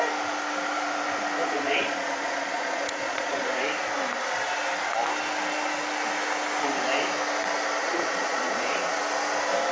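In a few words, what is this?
hair dryer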